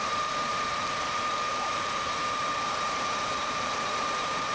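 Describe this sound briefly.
Metal lathe running, plain-turning a bar of round stock down to diameter with a carbide tool: a steady high whine from the machine over the hiss of the cut.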